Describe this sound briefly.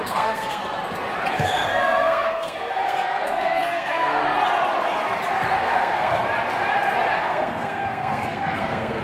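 Basketball dribbled on a hardwood gym floor during live play, under the steady chatter and shouting of a large crowd of spectators. The crowd's voices rise and fall, and everything echoes in the big hall.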